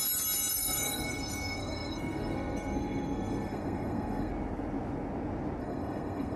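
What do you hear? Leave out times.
Altar bells rung in three bursts of bright metallic ringing.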